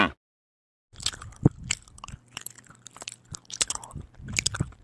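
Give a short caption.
Cow mooing: three long moos.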